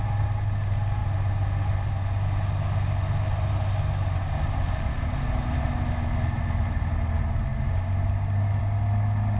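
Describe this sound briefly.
Kymco Citycom 300i scooter's single-cylinder engine running steadily at cruising speed, over a steady rush of wind and road noise.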